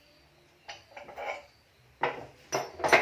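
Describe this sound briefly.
Irregular metal clinks and knocks of a homemade manual pipe bender being taken apart by hand: steel shaft, pin and tools handled and set down on the workbench.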